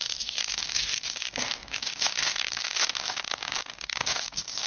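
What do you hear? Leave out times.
Small clear plastic bag crinkling and crackling as it is handled and unwrapped close to the microphone.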